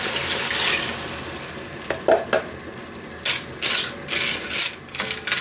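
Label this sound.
cooking pot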